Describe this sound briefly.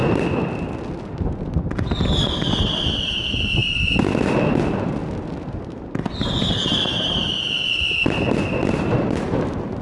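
Fireworks display.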